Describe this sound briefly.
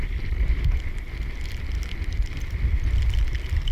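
Wind buffeting the microphone in uneven gusts, with a faint steady high hiss underneath.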